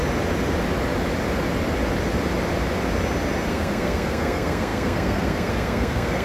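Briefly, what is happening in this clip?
Stationary electric commuter train (SEPTA Silverliner-type multiple-unit cars) idling with a steady mechanical noise.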